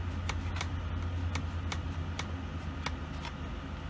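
Late 2008 aluminum MacBook's cooling fan running with a steady low hum while the machine works through a macOS install. Light, irregular clicks sound over it as a CD is handled against the desk.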